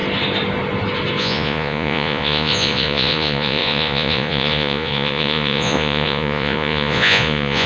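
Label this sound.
match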